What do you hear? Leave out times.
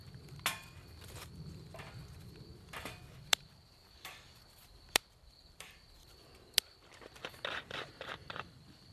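Thin stainless-steel panels of a folding fire pit clinking and ringing as they are slotted together.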